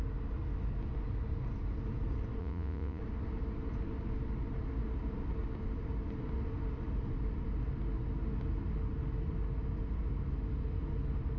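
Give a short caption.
Cabin noise of an Airbus A220-300 on the ground before takeoff, its engines at low power: a steady low rumble with a constant hum.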